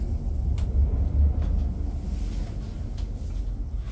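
A steady low rumble, with a sharp knock near the end as a wooden interior door is moved.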